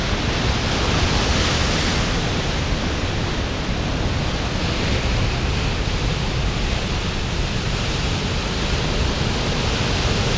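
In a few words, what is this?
noise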